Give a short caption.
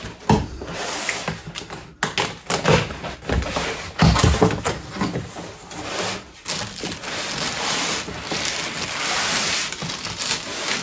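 Cardboard box being opened and unpacked by hand: flaps and card rustling and scraping. There are a few sharp knocks.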